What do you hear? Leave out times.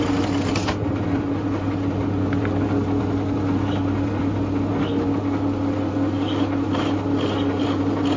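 Drill press motor running steadily, with light scraping and ticking as a curved wooden handle is worked against the spinning bit.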